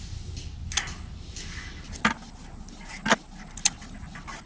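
Pliers working steel woven-wire fence wire, giving about five sharp metallic clicks a second or so apart as the wrapped knots are twisted loose and stripped off.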